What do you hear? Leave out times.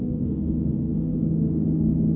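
39-inch Nepalese wind gong played with a hard rubber ball mallet, ringing with a deep, continuous wash of many sustained tones.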